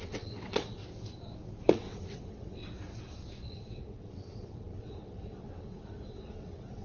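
Kitchen dishes and a cup being handled on a countertop: a few light knocks, the sharpest a little over one and a half seconds in, over a low steady room hum.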